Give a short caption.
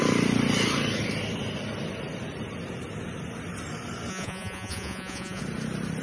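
Street traffic: cars and motorbikes passing one after another, each engine rising and fading, over a steady roadside din.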